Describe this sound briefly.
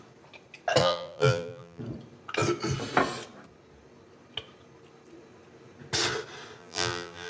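A man retching and gagging, with coughs and heaving breaths, in irregular bursts with pauses between them.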